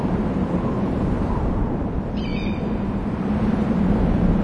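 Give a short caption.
Outdoor ambience of steady wind noise.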